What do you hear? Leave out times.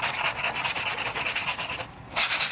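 Sandpaper hand-sanding cured body filler on a car door.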